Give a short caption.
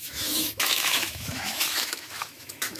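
Plastic food packets rustling and crinkling as they are handled and stacked on a shelf, with small knocks.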